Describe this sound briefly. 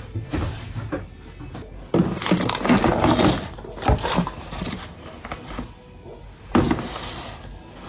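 Close-up household handling sounds: irregular rustling and crinkling with scattered sharp knocks and thunks.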